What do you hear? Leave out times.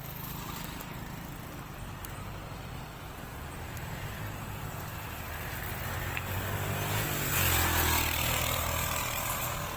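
Road traffic: motor vehicles passing over a steady engine hum.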